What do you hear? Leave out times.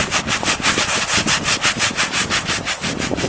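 Leather work gloves rubbing briskly back and forth over a goat's coat.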